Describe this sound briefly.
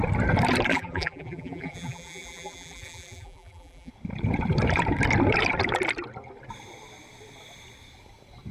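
Scuba diver's regulator breathing underwater.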